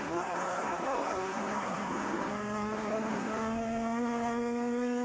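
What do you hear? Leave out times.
Car engine heard from inside the cabin under hard acceleration on track, its note climbing steadily through the revs, with two upshifts where the pitch drops sharply and climbs again.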